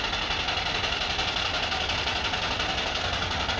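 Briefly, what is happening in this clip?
A steam traction engine working out of sight, giving a fast, even mechanical beat over a steady hiss.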